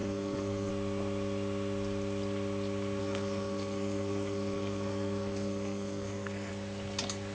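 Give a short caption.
Steady mains hum from a rewound microwave-oven transformer feeding an HHO electrolysis cell about 25 amps at 12.8 volts.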